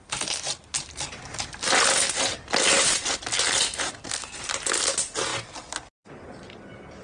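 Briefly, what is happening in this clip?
Hands pressing and squeezing clear pink slime full of air bubbles, with loud, dense crackling and popping.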